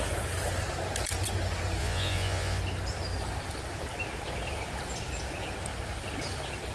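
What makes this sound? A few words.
footsteps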